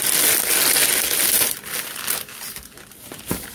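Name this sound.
plastic wrap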